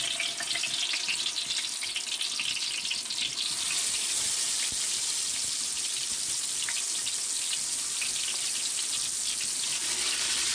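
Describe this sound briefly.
Pieces of snakehead fish sizzling in hot oil in a wide aluminium pan.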